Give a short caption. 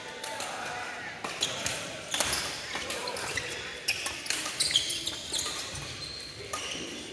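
Badminton rackets hitting a shuttlecock and shoes on a wooden gym floor during a doubles rally, a string of short sharp strikes, with people talking in the background of the echoing hall.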